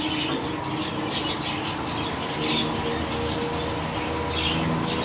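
Small birds chirping in short, scattered calls, over faint clicks and a steady low hum.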